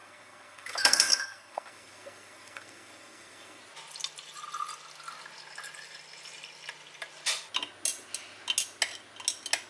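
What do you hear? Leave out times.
Kitchen food-preparation sounds.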